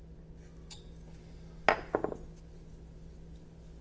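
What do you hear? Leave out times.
Carving knife whittling a jelutong block by hand: a run of small, crisp slicing and scraping cuts.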